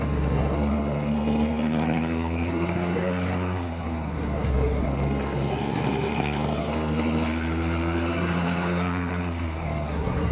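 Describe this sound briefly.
Caterpillar 3406E inline-six diesel of a heavily loaded Peterbilt (103,000 lb gross) pulling through the gears, running through 6-inch stacks and an Aero Turbine 5050XL muffler. The revs climb.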